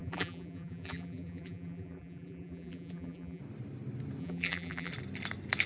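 A few scattered light clicks, then a quick run of sharp metallic clinks about four and a half seconds in, as a metal flat-top lamp socket cover and its plastic strain relief are handled and pressed together by hand.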